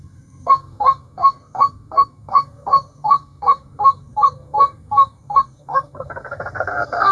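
White-breasted waterhen calling: a steady series of short, evenly spaced notes, about three a second. From about five and a half seconds in it turns into louder, denser, rougher chattering.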